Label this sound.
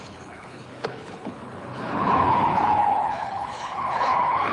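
car tyres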